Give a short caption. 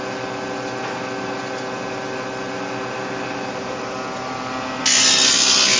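Hitachi A 1500A combination woodworking machine running, its motor and cutterhead giving a steady hum.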